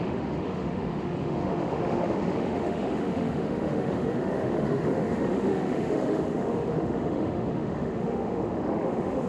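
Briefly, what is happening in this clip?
Empty test train on Dominator, a Bolliger & Mabillard floorless steel roller coaster, running through its loops with a loud, steady roar from the wheels on the track. There are no rider screams.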